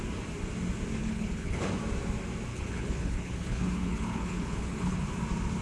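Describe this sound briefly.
Steady low rumble of room noise in an enclosed racquetball court between rallies.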